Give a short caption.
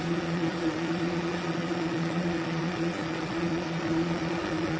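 TIG arc from a MultiPro TIG 315 AC/DC inverter welder in DC pulse mode, burning steadily: an even hum with hiss that never breaks.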